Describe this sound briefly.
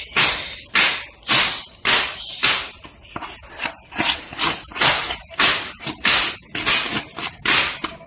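Silicone spatula scraping brownie batter out of a plastic bowl and spreading it in a paper-lined pan.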